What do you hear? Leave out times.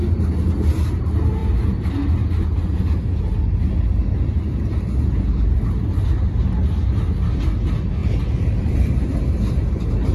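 Freight train's covered hopper cars rolling past: a steady rumble and clatter of steel wheels on the rails, with brief high wheel squeals now and then.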